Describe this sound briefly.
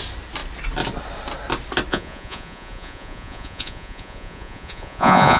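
Scattered light clicks and taps of tableware: cups, spoons and bowls knocking during a meal.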